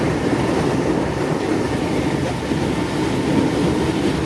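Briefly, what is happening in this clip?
Steady rolling noise of an n-Wagen passenger coach running on the rails behind a class 185 electric locomotive, heard from aboard the moving train.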